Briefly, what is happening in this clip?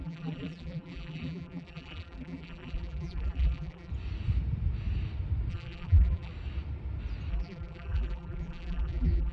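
Outdoor town ambience: a steady low rumble of wind and distant traffic.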